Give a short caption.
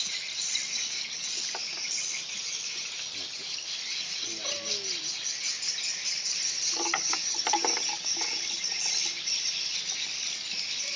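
Insects chirring steadily in a high-pitched band.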